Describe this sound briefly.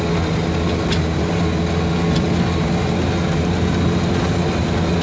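Vehicle engine running at a steady pitch, heard from inside the cabin while driving, with a few faint clicks or rattles.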